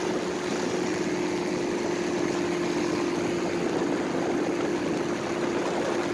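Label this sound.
paramotor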